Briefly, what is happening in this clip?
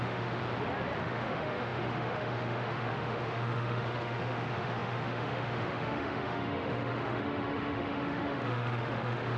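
CB radio receiver putting out loud, steady static hiss with a low hum underneath, the noise of a band open to long-distance skip while a signal holds the meter up.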